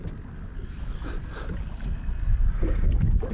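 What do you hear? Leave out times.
Water lapping and knocking against the hull of a small aluminium boat.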